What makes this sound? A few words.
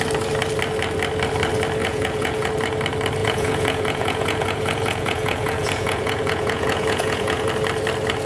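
meat grinder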